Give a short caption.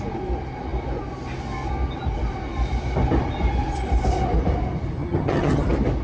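Electric commuter train heard from inside the car while running: steady rumble of the wheels on the rails.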